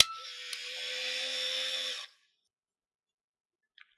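A sharp click, then the Contax TVS's built-in film-advance motor whirs steadily for about two seconds and stops abruptly, winding the freshly loaded film on to the first frame.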